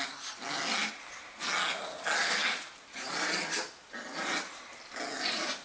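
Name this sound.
dog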